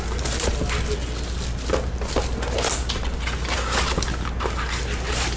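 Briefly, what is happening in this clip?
Cardboard trading-card blaster boxes being torn open, with plastic wrap and foil card packs crinkling as the packs are pulled out and stacked. Scattered short taps and rustles sit over a steady low hum.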